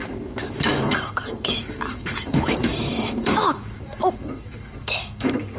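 Foosball game in play: a handful of sharp, separate knocks and clacks from the ball and the rod-mounted players striking inside the table. Brief grunts and murmured voice sounds come between them.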